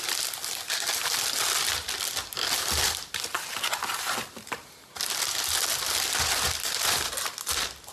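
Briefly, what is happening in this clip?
Plastic freezer bags and packaging crinkling and rustling as ears of corn on the cob are packed into them.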